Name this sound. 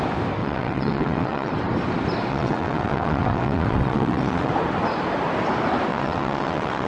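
road traffic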